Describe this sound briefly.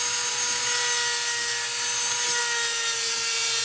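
Handheld high-speed rotary tool with a sanding drum grinding out the aluminium intake port of a two-stroke rotary-valve cover, port matching.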